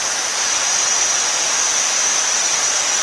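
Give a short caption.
Steady sizzling hiss of pork, onion and egg frying on a fire-heated stone.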